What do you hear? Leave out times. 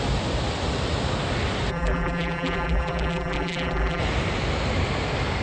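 Wind rushing over the microphone of a bicycle ridden at speed: a steady, loud rushing with a strong, unsteady low rumble.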